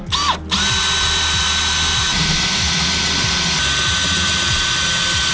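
Makita 18V cordless drill running steadily with a constant whine as it drills out a shear-head (break-off) security bolt holding the factory ECU. It starts just under half a second in and stops suddenly near the end.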